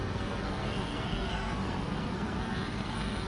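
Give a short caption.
Steady din of a large outdoor crowd gathered among packed cars: running engines and traffic noise mixed with distant voices.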